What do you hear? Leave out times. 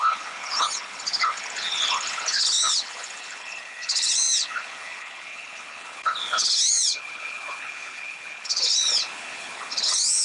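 Wood duck calling.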